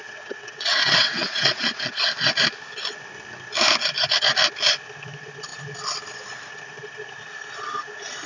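Wooden lamp-base blank spinning on a belt-driven lathe, scraped by hand in two bursts of rapid rasping strokes, about half a second in and again around three and a half seconds in. The lathe's electric motor hums steadily underneath.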